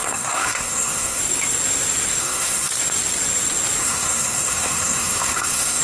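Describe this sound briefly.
Hands-on preparation of raw salmon.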